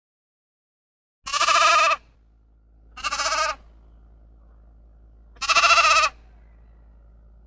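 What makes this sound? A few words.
sheep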